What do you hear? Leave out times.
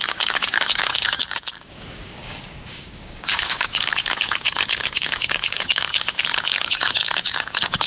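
Aerosol spray paint can being shaken hard, its mixing ball rattling in a fast, even clatter. Two long bouts of shaking.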